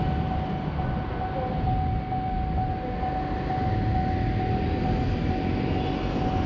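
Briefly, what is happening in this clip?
Road traffic rumbling with vehicle engines running, under a steady high-pitched tone.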